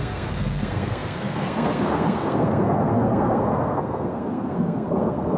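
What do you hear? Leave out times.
Heavy rain with low rolling thunder.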